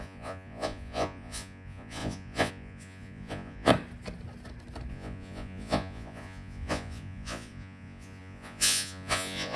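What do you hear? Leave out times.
Irregular small clicks and taps of a screwdriver working the metal hinge screws of a laptop and of small parts being handled and set down, with a few louder clacks now and then.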